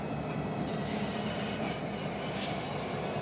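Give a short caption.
Slow-moving freight train of centerbeam flatcars and a Union Pacific diesel locomotive rolling past, growing louder over a low rumble.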